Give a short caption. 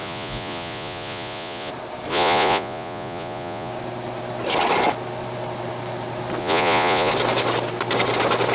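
CatGenie self-washing litter box running its wash cycle.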